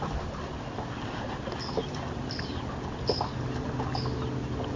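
Bass boat's electric trolling motor humming faintly and steadily, with a few short, high, falling squeaks and light knocks scattered through.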